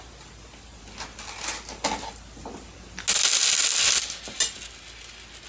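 Small hard sugar sprinkle beads poured into a clear plastic container, rattling in a rush that lasts about a second, starting about three seconds in, with a single click just after.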